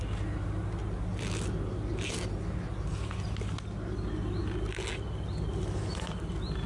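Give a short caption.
Knife cutting up a whole plucked chicken on a wooden log chopping block: a dozen or so short, irregular scrapes and knocks of the blade on flesh and wood.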